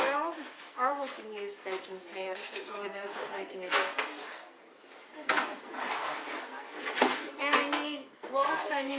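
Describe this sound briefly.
Voices talking indistinctly in a small kitchen while dishes and cutlery clink at the sink.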